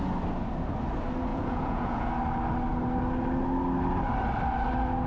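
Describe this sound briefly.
Honda Civic Type R FK8's 2.0-litre turbocharged four-cylinder engine under load on track. Its pitch climbs slowly and falls back sharply several times, over loud road and wind noise.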